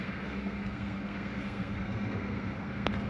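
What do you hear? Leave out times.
Steady low hum over a constant background noise.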